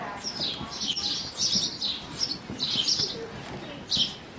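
Small birds chirping over and over, about two short high chirps a second.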